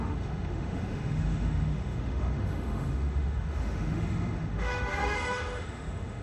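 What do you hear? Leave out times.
City street traffic, a steady rumble of passing vehicles.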